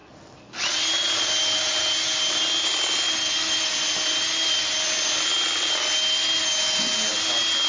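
Cordless drill driving a TailWell 2 tail-cleaning head that spins a cow's tail switch. The drill starts about half a second in and runs with a steady high whine, slowing briefly near the end, then speeding back up.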